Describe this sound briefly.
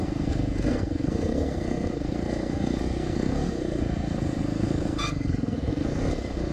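Dirt bike engine running under varying throttle over a rough trail.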